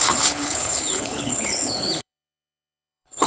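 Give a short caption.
Small birds chirping in short, falling calls over a thin, steady, high-pitched tone.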